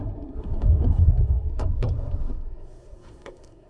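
A 1915cc air-cooled flat-four engine in a 1974 VW Super Beetle, started again after a stall: it runs loud for about two seconds, then drops to a quieter idle. The owner thinks the ignition timing is out.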